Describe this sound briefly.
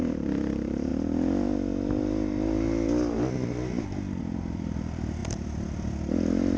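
Dirt bike engine running while ridden along a trail, revving up and easing off in two surges, its pitch rising and falling over a steady low rumble.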